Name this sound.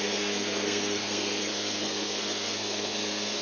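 aircraft engine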